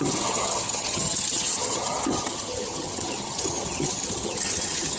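Sausages and chicken sizzling on a charcoal grill grate, a steady hiss, with a few light clicks of metal tongs, the sharpest about a quarter second in.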